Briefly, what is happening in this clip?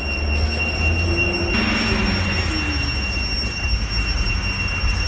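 Cicadas singing: a steady, high-pitched whine.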